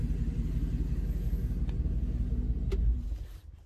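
Dodge A108 van's engine idling with a steady low exhaust rumble, not loud, then shutting off about three seconds in, the sound dying away within about half a second.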